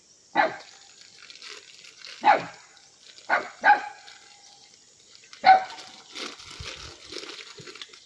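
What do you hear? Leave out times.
Mongrel dogs giving short, sharp single barks, about eight of them spaced unevenly, as they are hand-fed.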